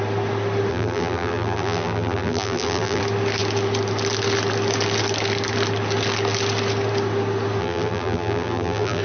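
Clear plastic packaging bag and paper mailer crinkling and rustling as they are handled, in a flurry of crackles through the middle few seconds, over a steady low hum.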